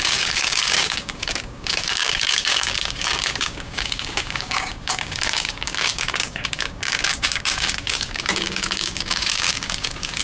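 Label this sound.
plastic bag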